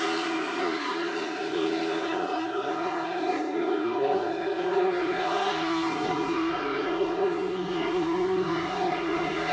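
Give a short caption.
Federal Signal Thunderbolt 1000T 4/5-port siren sounding a steady full-alert tone, two notes together as a chord.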